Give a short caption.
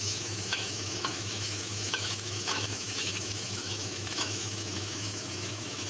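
Sliced onion and ginger sizzling in oil in a stainless steel wok as a spatula stirs them, with scattered light scrapes and taps of the spatula against the pan. A steady low hum runs underneath.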